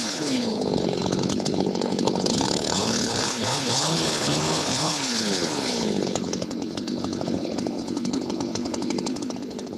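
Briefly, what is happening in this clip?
Echo chainsaw with a modified muffler bucking maple logs. The engine note sags under load in the cut and climbs back up as it revs free between cuts, several times over.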